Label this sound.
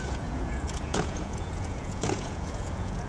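footsteps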